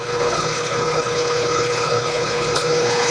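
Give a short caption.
Electric stand mixer switched on and running steadily, beating an egg and vanilla into creamed butter and sugar.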